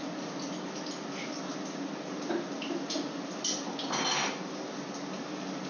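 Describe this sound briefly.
Pans and cooking utensils clattering at a stove.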